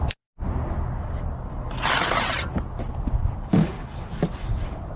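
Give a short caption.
Steel brick trowel spreading wet mortar along the tops of concrete blocks.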